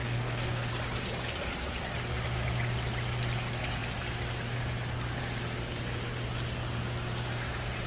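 Steady rushing, water-like hiss under a low, steady hum, unchanging throughout.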